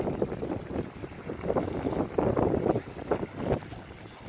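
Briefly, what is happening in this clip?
Small waves lapping on a sandy shore, with wind buffeting the microphone.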